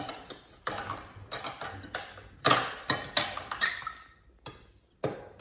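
Small plastic toy figures tapping and clinking against a glass tumbler of water as they are dipped in and lifted out, a series of sharp knocks, some with a brief glassy ring; the loudest clink comes about three seconds in.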